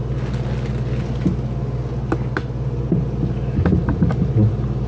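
Bacon cooking slowly in a frying pan, with a few sharp pops and crackles about two to four seconds in, over a steady low buzzing hum.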